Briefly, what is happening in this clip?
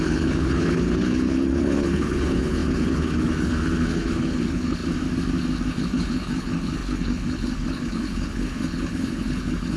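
Sport motorcycle engine heard from the rider's own bike while riding.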